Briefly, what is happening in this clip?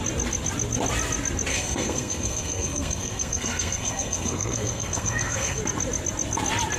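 Tennis ball being struck by rackets and bouncing during a rally.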